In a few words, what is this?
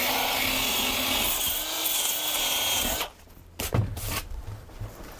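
angle grinder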